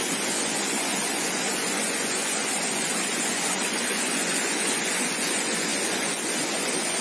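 Shallow rocky stream rushing over stones and small rapids, a steady rush of water.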